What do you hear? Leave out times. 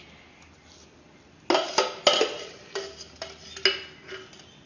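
Metal spoon knocking and scraping against a metal pan as washed rice and split moong dal are stirred into boiling water. A few separate clinks.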